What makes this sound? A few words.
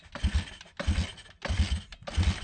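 motorcycle engine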